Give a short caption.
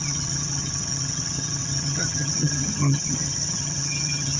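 Insects in the forest making a steady, high-pitched drone.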